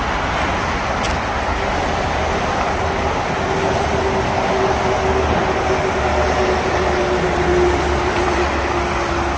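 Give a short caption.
Outdoor wind buffeting the microphone over a steady rumble of road traffic.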